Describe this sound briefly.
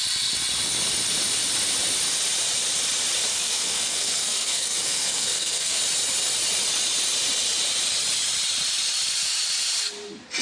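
Three-cylinder air compressor with a 10 hp motor starting with its head pressure relief solenoid open.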